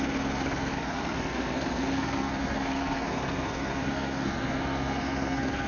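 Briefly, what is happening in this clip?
Light police helicopter running on the ground at close range.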